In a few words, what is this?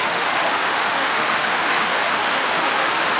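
rain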